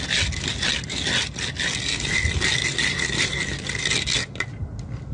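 Wooden hand float rubbing and scraping over fresh concrete in repeated strokes, floating the surface to a coarse finish. The scraping stops about three quarters of the way through.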